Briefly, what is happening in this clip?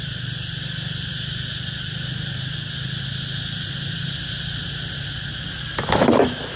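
A steady high-pitched drone over a faint low hum.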